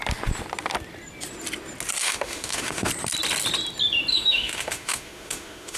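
Footsteps crunching on loose gravel in irregular steps, with a bird singing a short phrase of falling notes about four seconds in.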